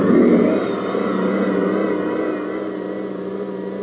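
Rocket launch noise, a rushing rumble that swells at the start and then slowly fades, with a steady hum beneath it.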